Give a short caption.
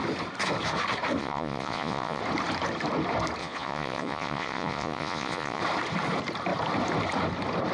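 Water splashing and slapping against the plywood hull of a Goat Island sailing skiff under way, with wind noise on the microphone. The slaps come irregularly throughout.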